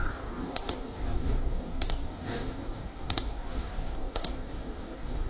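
Computer keystrokes: about five short, sharp clicks spaced a second or so apart, over a steady low hum.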